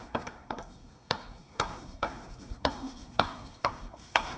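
Chalk writing on a blackboard: a faint, irregular run of short chalk strokes and taps, about three or four a second, as the letters go down.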